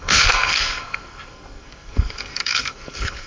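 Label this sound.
shotgun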